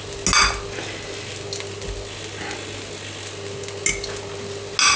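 Egg-soaked bread slices (pain perdu) frying and sizzling faintly in a pan, with a few sharp clicks, about half a second in and twice near the end.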